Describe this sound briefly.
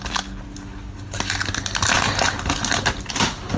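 Foil trading card pack wrapper being torn open.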